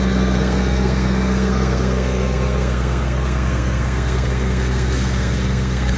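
New Holland TL75E tractor's diesel engine running steadily under load as it pulls a 22-disc offset harrow through unbroken ground.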